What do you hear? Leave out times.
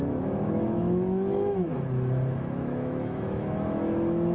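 A 2014 Mazda6's 2.5-litre direct-injected SKYACTIV-G four-cylinder at full throttle, heard inside the cabin.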